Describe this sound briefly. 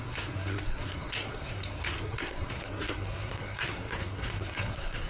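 Tarot cards being shuffled by hand: a steady run of light, quick card clicks.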